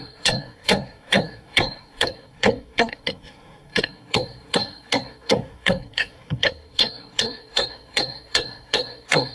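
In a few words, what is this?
axe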